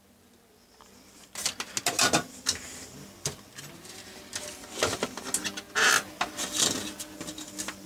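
Small handling noises on a workbench: irregular clicks, scrapes and rustles as wires and a plastic reel of LED strip are moved about. It starts after a near-silent second or two, and the two loudest clicks come a few seconds apart.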